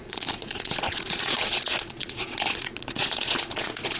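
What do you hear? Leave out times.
Foil wrapper of an Upper Deck Stature hockey card pack crinkling and tearing as it is opened by hand.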